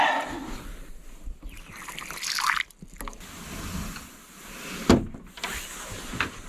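Rustling and scraping as someone enters through a wooden door with glass panes, with one sharp knock about four and a half seconds in.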